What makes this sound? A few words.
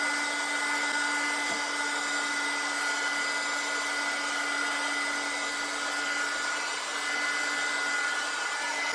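heat gun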